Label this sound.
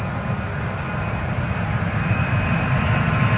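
jet airliner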